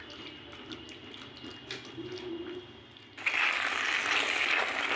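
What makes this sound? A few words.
sizzling sauce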